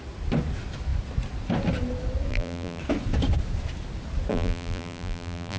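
Wooden furniture knocking on a concrete floor as a small table and stool are shifted and set down: about six separate knocks, the loudest about one and a half and four seconds in.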